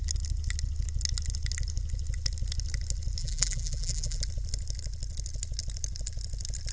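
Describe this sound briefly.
A block of ice in a water-filled pressure chamber crackling as the pressure rises.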